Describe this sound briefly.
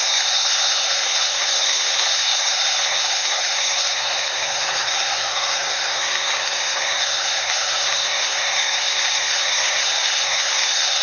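Sawmill band saw ripping lengthwise through a large log: a loud, steady rush of the blade cutting wood, with a high whine held over it.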